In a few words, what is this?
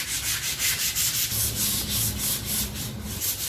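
hand sanding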